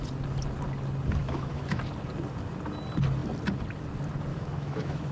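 A bass boat's motor humming steadily, with scattered light clicks and knocks on the boat and a louder thump about three seconds in.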